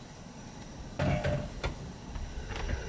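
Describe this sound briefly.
Scattered sharp clicks and knocks of camp gear being handled.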